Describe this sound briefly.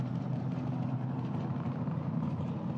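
Motorboat engine running steadily at low speed, a constant low hum with no change in pitch.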